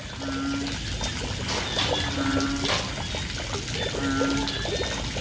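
Frogs calling after heavy rain: a low, hooting call about half a second long repeats three times, over many shorter frog chirps and a steady sound of trickling water.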